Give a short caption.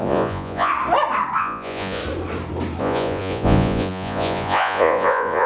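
Dogs barking, yipping and whining in rough play, a quick run of short calls that bend up and down in pitch.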